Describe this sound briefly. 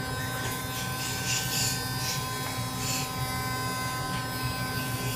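Electric toothbrush buzzing steadily while brushing a child's teeth, with faint scrubbing sounds now and then.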